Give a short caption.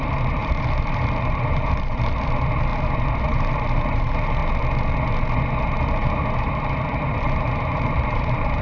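Peugeot 206 GTI S16's 2.0-litre 16-valve four-cylinder engine pulling at speed, heard from inside the cabin together with road and wind noise. The engine note holds fairly steady throughout.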